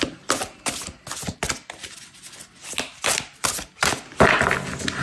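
A deck of oracle cards being shuffled by hand: a string of short, irregular flicks and slaps of card stock, a few a second, with a brief lull about two seconds in.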